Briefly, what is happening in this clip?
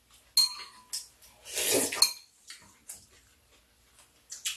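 Metal spoons and chopsticks clinking and scraping against bowls during a meal, in scattered short clicks.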